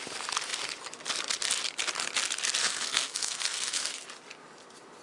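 Clear plastic bag crinkling as it is handled, in dense crackles that die down about four seconds in.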